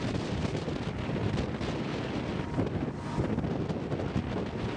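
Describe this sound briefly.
Gusty wind buffeting the microphone, loud and continuous.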